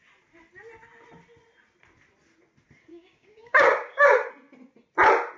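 A dog barking three times in the second half, loud and short, after some faint whining.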